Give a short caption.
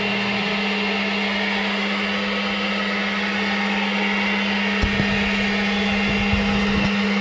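A 7.5 hp PDS three-phase CNC spindle, run from single-phase power through a VFD, spinning a half-inch end mill through aluminum: a steady high whine under rough cutting noise.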